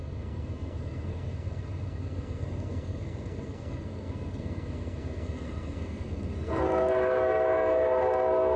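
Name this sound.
train horn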